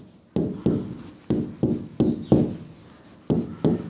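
Pen stylus writing a word by hand on an interactive display's glass screen: a run of short taps and scrapes, two or three a second.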